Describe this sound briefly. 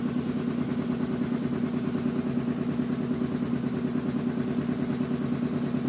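Ingersoll-Rand air compressor running steadily, its electric-motor-driven piston pump making a rapid, even pulsing.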